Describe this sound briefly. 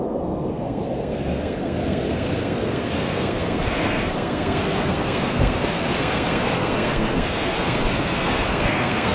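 Loud, continuous rush and splash of whitewater rapids around a kayak, heard close from the boat as waves break over the bow.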